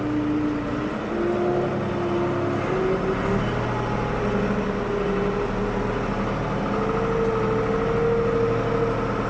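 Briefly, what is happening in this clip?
Ford 550 backhoe's diesel engine running and working, its speed rising and falling with the load.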